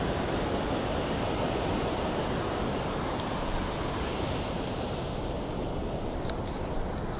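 Ocean surf washing in a steady rush, with one thump about three and a half seconds in and a few sharp clicks and taps near the end.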